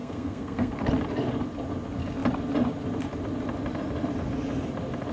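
A scooter running steadily along the path, its motor giving a steady low hum over the rumble of its wheels.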